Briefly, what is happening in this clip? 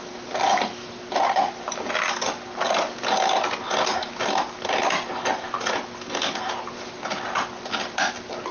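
Dogs chewing on bones: irregular crunches and clicks of teeth on bone, with a faint steady hum beneath.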